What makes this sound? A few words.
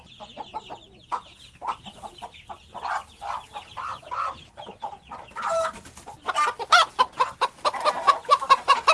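chicken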